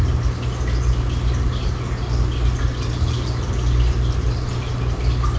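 Aquarium water bubbling and splashing at the surface, a continuous patter of small drip-like plinks, over a steady low hum.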